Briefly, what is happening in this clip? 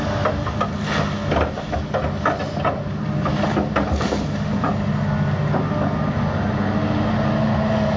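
New Holland crawler excavator's diesel engine running steadily with a steady whine over it, while the bucket digs through rooty ground with scattered knocks and scrapes.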